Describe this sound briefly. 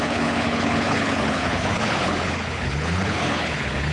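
Off-road 4x4's engine working through deep mud, holding a steady drone at constant revs for long stretches.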